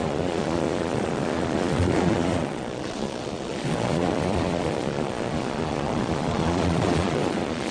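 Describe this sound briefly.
Ocean surf.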